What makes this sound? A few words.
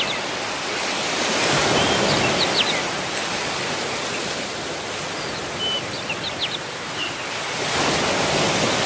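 ocean waves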